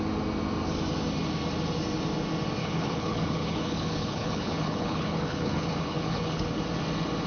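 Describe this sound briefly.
A sawmill running with a steady drone.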